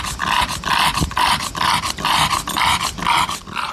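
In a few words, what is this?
dog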